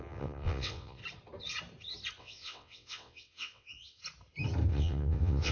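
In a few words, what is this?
washing machine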